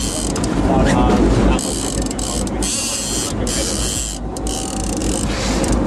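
Trolling reel's drag clicking and buzzing as a hooked king salmon runs and strips wire line off the reel, the buzz breaking off briefly now and then, over a steady low rumble.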